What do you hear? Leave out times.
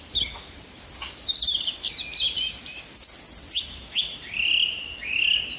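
Small songbirds singing and calling.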